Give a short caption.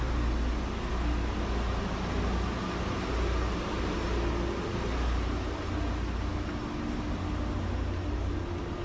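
Steady machinery and ventilation hum inside a Pohang-class corvette's interior spaces: a low drone with a few held tones over an even rush of air, and a few faint clicks.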